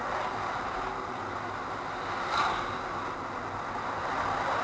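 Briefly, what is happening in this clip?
Steady, loud road and engine noise inside the cabin of a Škoda Rapid 1.6 MPI on the move, with a few brief sharp clicks.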